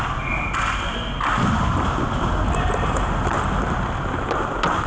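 Inline hockey play over steady rink noise: a heavy thump about one and a half seconds in, then two sharp knocks close together near the end.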